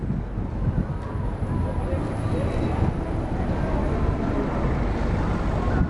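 Road traffic on a city street: cars driving past, engines and tyres on a wet road, building slowly as a car comes close near the end.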